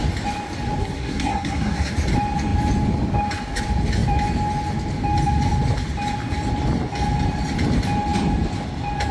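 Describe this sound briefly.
Loaded container flat wagons of a freight train rolling past at low speed, a steady rumble with wheels clacking over the rail joints and crossing. A steady high warning tone from the level-crossing signal sounds over it.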